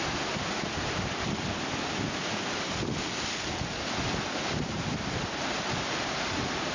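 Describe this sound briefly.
Ocean waves breaking against rocks, a continuous wash of churning white water. Wind buffets the microphone in gusts throughout.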